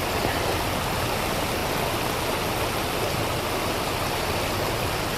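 River water running over a shallow gravel riffle: a steady rushing noise with no breaks.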